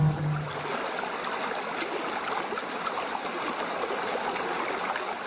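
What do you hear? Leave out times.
A car driving at speed.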